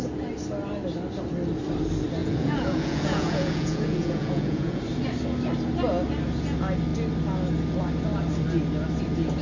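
Inside a Class 150 Sprinter diesel multiple unit on the move: the underfloor diesel engine drones steadily and grows louder about two and a half seconds in, with passengers talking in the background.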